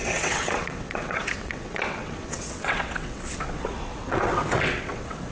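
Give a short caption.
Handling noise of a keris: an irregular run of clicks and light metallic clinks with short scrapes and swishes as the blade and its fittings are handled.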